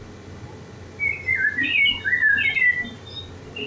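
A bird chirping: a quick run of short, twisting chirps for about two seconds starting a second in, and one more brief chirp near the end.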